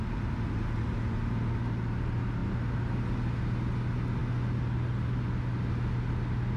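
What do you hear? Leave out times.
Cabin noise of a single-engine piston light aircraft in flight: the engine and propeller drone steadily, loud and even, with a strong low hum.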